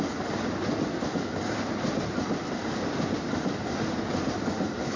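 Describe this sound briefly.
Freight trains passing close at speed. First a long rake of fly-ash hopper wagons rolls by with a steady rumble.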